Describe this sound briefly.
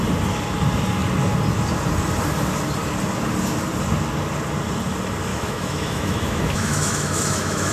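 Catamaran passenger ferry's engines droning steadily as it passes, a low even rumble with faint steady hum tones.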